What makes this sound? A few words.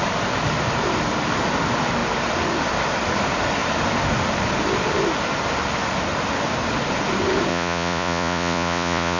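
bird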